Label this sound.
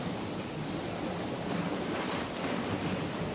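ocean waves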